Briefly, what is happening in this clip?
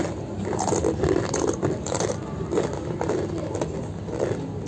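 Crunchy red stick-shaped crisps being bitten and chewed by two people, a run of irregular crunches close to the microphone.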